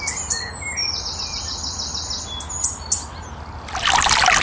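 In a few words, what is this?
toy motor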